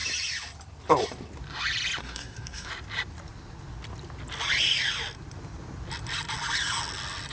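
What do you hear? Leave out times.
A fishing reel's drag buzzing in several bursts as a big fish on a hard-bent rod pulls line off in repeated runs.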